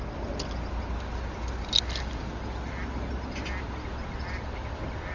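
Steady low outdoor rumble, like wind on the microphone, with a few short, sharp high sounds on top, the loudest about one and a half seconds in.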